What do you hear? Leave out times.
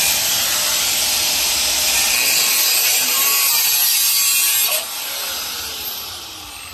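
Socket ratchet clicking in short runs as the scooter's exhaust mounting bolts are undone.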